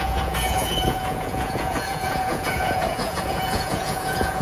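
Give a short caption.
Steam-hauled heritage passenger carriages rolling past.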